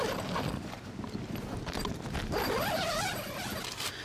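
Tent nylon rustling and creaking as someone crawls into the tent, with one sharp knock about two seconds in.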